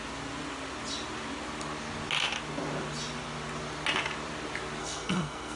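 Small plastic puto molds clicking and tapping as they are handled, brushed with oil and set down on a table: a few sharp light clicks, the loudest about two seconds in.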